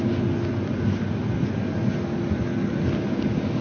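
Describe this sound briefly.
Steady low hum of electric passenger trains standing at a station platform, with a few steady low tones from their running equipment.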